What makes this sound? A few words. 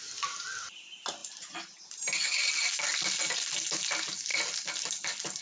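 frying food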